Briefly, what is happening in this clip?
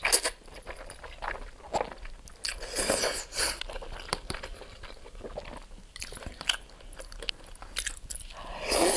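A person eating wide flat noodles in chili oil: several slurps of noodles.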